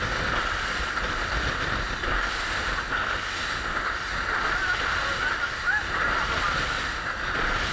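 Small motorboat under way: a steady rush of water along the hull, with wind buffeting the microphone.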